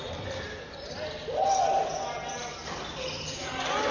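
Court sound of a live basketball game in a near-empty gym: a basketball dribbled on the hardwood floor, and a brief call from a player on the court about halfway through.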